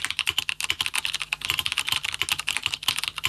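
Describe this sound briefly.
Fast, continuous typing on a Corsair Strafe mechanical keyboard with Cherry MX Brown switches and thin double-shot ABS keycaps: a dense run of keystroke clacks.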